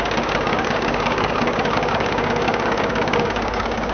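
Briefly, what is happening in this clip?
Caterpillar Diesel Thirty-Five crawler tractor's diesel engine running steadily under load while pulling a multi-furrow plough.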